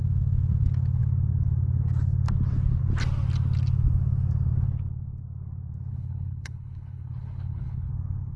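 A motor's steady low hum that drops in level about five seconds in and keeps running more quietly, with a few sharp clicks over it.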